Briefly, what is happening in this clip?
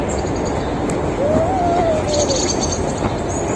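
An owl hooting.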